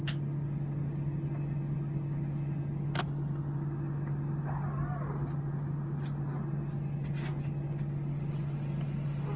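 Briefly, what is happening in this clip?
Steady droning hum inside an Airbus A318 cabin, the air conditioning and aircraft systems running with the doors closed and slides armed before pushback.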